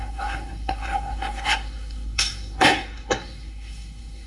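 A steel spoon scraping across a nonstick frying pan in short repeated strokes, spreading butter. Then three sharp metal clinks, the middle one loudest, as the spoon is put down in a bowl.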